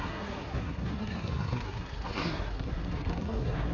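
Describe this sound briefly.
Wind buffeting the microphone over water sloshing against a small boat's hull, with a few brief splashes.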